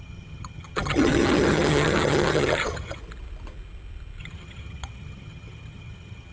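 A pike striking a floating topwater plug: one loud splash at the surface about half a second in, lasting about two seconds.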